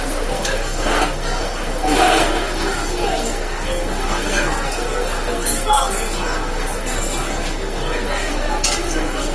sea room, Novigrad, Croatia - beating heart, murmur of people outside
16 July 2014, 21:17